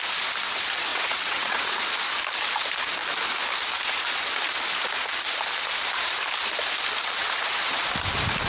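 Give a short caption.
Steady rain, a hiss dotted with the ticks of individual drops.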